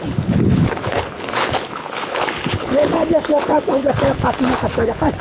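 Footsteps walking through dry grass and scrub. A voice talks indistinctly from about three seconds in.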